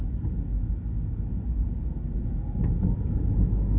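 Steady low rumble of a car driving along a paved road: engine and tyre noise.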